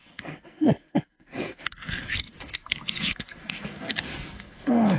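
Snowshoes crunching and scraping through snow in quick, uneven steps, with a couple of short vocal sounds that fall in pitch, one near the start and a longer one near the end.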